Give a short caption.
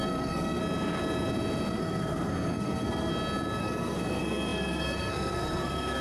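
Eurocopter AS350 B3 helicopter's single turboshaft engine and rotor at flight power during lift-off and hover-turn, heard from inside the cabin: a steady high whine over a dense low noise.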